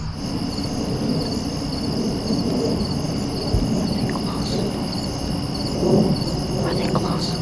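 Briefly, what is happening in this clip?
Late-summer field insects trilling in a steady chorus.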